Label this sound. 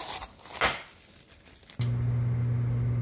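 microwave oven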